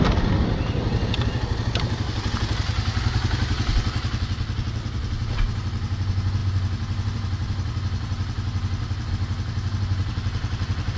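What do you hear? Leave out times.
Motorcycle engine running under way, with wind noise on the microphone.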